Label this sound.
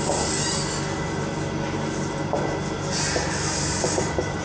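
whiteboard marker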